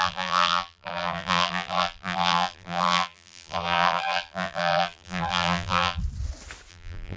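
White domestic geese honking loudly, about a dozen harsh calls in quick succession that stop about six seconds in, leaving only a low rumble.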